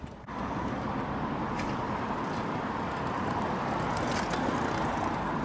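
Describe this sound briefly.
Stunt scooter on concrete: a run of sharp knocks and clatters as the deck and wheels hit a concrete ledge and the ground.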